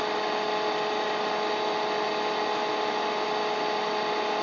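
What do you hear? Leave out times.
Steady electrical whine of running equipment: several fixed tones held over an even hiss, unchanging throughout.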